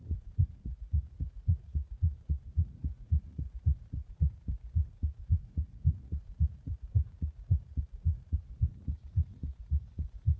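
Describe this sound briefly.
A human heartbeat, heard close up as a steady, regular run of low thumps. This is the heart of someone who has just drunk a Monster energy drink in a hot bath and pressed on the chest.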